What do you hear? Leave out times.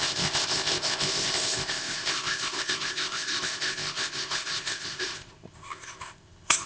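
Steel wire brush scrubbing a corroded knife-handle liner, a steady rasping.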